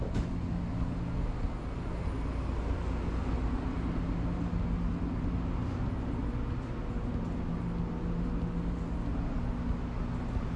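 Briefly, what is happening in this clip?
Steady low rumble and hum of commercial kitchen machinery, such as exhaust hood fans, with a few faint clicks and knocks.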